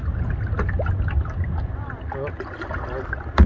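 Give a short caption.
Kayak paddles dipping and splashing, with scattered clicks and knocks against the hull over an uneven low rumble.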